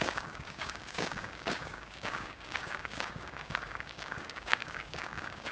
Sanssouci Park, An der Orangerie, Potsdam, Germany - Walk